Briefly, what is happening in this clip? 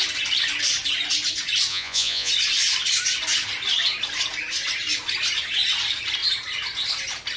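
Young green parakeet calling in a rapid, almost unbroken run of short high squawks.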